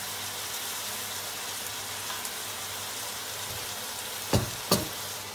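Meat frying in a stainless steel pot under a heap of shredded cabbage, a steady sizzling hiss. Near the end, three sharp clanks as the glass lid is handled and set on the pot.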